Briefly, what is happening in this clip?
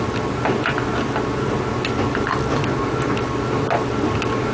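Irregular light clicks and taps of a laser being worked by hand into a plastic cannon housing, over a steady low hum.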